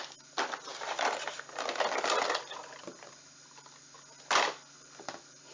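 A cardboard toy box being opened and handled: a click, then a couple of seconds of rustling and scraping. About four and a half seconds in comes a single sharp knock, the loudest sound, followed by a fainter click.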